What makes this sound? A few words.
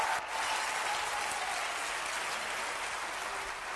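audience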